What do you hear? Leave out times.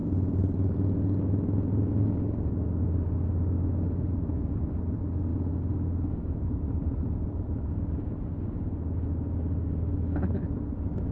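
Harley-Davidson Dyna Super Glide Custom's V-twin engine running steadily under way at road speed.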